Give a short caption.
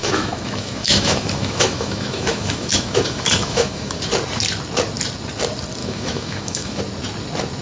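Close-up eating sounds of chicken biryani being eaten by hand.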